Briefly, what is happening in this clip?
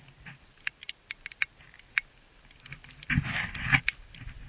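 Irregular sharp taps and clicks, typical of raindrops striking the camera.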